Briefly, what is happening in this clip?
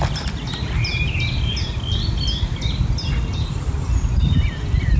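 Small birds singing.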